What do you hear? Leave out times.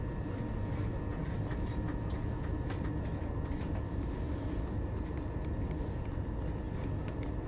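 Onboard sound of an electric commuter train, an Alstom Coradia Nordic unit, running between stations. The traction motor whine holds a steady pitch over the deep rumble of wheels on rail.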